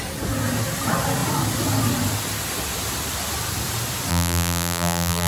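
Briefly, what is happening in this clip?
Rushing whitewater around a river-rapids raft.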